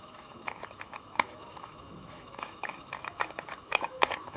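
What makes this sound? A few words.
pocket watch case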